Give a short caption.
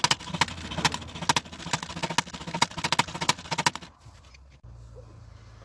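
Valve of a diesel walk-behind tractor's cylinder head being hand-lapped into its seat with lapping paste, turned back and forth by a hand drill.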